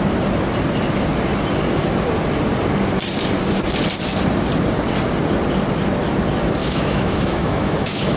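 A cat wand toy with a small bell jingling in short bursts as a cat bats at it and sets it swinging: a few jingles about three seconds in, a cluster just after, and two more near the end.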